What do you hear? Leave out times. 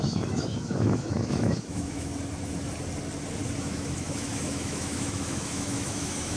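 River shuttle boat's engine running.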